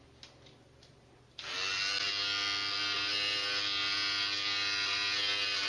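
Electric beard trimmer switched on about one and a half seconds in, running with a steady buzz, then switched off suddenly just before the end.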